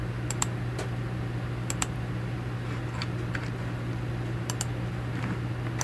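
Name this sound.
clicks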